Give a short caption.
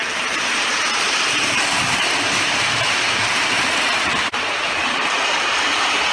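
Prewar Lionel 226E die-cast steam locomotive pulling tinplate Blue Comet passenger cars at speed on three-rail O-gauge track: a steady rolling clatter of metal wheels on tinplate rail with the motor running.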